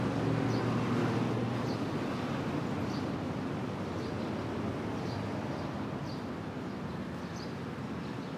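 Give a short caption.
Outdoor traffic hum.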